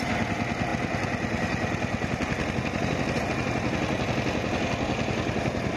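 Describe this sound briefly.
Engine running steadily at a constant speed, with a fast, even chugging pulse.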